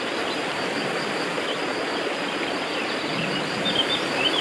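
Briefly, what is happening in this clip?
Shallow stream running over stones, a steady rush of water, with small birds chirping in two short bursts over it and a steady high trill underneath.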